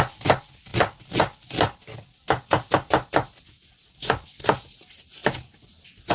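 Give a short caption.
Kitchen knife chopping green onion and onion on a wooden cutting board.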